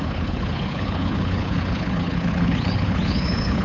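Farm tractors passing slowly and close by, a steady low engine rumble that swells briefly as one goes past. Two short rising whistle-like tones sound about three seconds in.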